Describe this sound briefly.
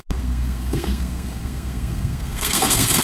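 Household straight-stitch sewing machine stitching a fabric strap.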